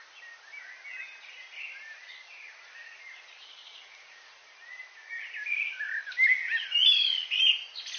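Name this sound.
bird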